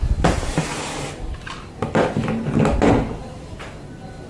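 Plastic corner clamps knocking and clattering as they are handled and set down on a wooden bench top: a few separate knocks, the loudest about two and three seconds in.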